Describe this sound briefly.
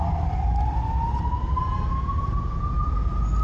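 An emergency vehicle siren wailing.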